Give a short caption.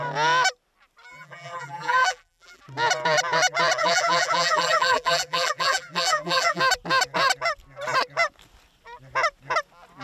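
Canada goose calling on hand-blown goose calls.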